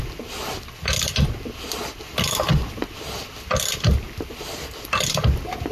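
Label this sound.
lug nut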